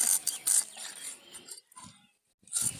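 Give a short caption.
Raw whole chicken being cut up by hand against a boti, an upright curved blade fixed on a wooden base: a few short, irregular cutting sounds with brief pauses between.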